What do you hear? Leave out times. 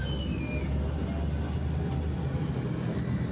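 A LiAZ 5292.65 city bus heard from inside while driving: a heavy low drivetrain rumble with road noise, and whining tones that slowly rise and fall with speed.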